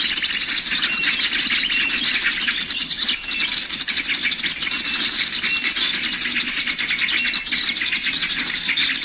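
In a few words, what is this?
bird lure recording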